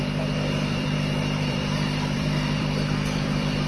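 Steady mechanical hum with a faint high whine above it, unchanging throughout.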